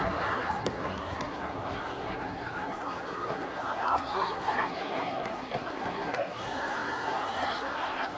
Cour, collège de Saint-Estève, Pyrénées-Orientales, France - Récréation, ambiance 1
Preneuse de son : Justine